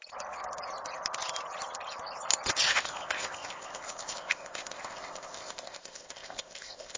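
Body filler being worked onto a steel motorcycle carrier with a plastic spreader: continuous scraping for about the first six seconds with light clicks, a few sharper taps around three seconds in, then scattered clicks.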